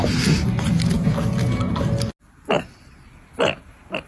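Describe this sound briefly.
A dog gnawing a chew bone, with scattered clicks and scrapes over a low steady hum.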